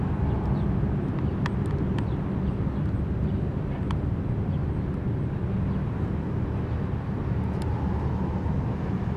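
Norfolk Southern freight train of tank cars rolling past: a steady low rumble of wheels on rail, with a few sharp clicks scattered through.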